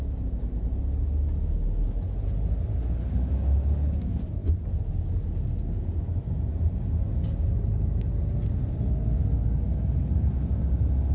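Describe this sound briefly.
Volkswagen T6 van's engine heard from inside the cab.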